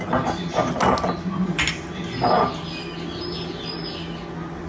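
A few sharp clicks and knocks of bottles and a seasoning shaker being handled around a glass salad bowl, the loudest about a second in, then a brief rustle. Faint high chirps follow near the end.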